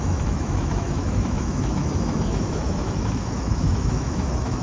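Electric wheelchair rolling along, a steady low rumble with a constant hiss over it.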